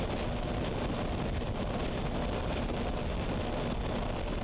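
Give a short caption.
Caterpillar gas turbine of a Sanger race boat running steadily underway: a high, steady turbine whine over a loud, constant rush of noise.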